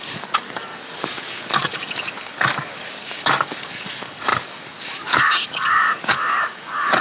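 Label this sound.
chopping tool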